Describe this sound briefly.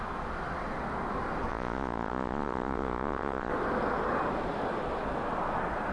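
Jet airliner engine noise heard from a distance.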